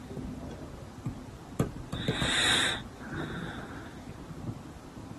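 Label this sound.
breathing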